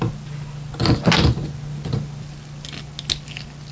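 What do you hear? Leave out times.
Hand work on the parts of a rusty antique adjustable wrench.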